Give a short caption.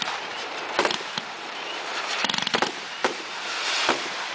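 Fireworks going off: an irregular string of sharp bangs and crackling pops, several close together at times, over a continuous hiss of burning fountains and rising comets.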